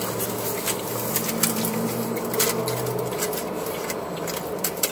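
Close chewing and mouth sounds of a man eating a soft taco, with many light scattered ticks.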